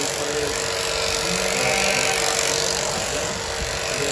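Electric sheep-shearing handpiece, driven from overhead gear, running steadily as it cuts the fleece off a lamb: a steady mechanical hum.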